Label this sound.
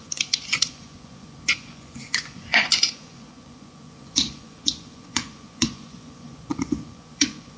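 slime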